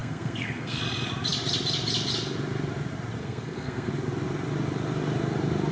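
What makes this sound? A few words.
engine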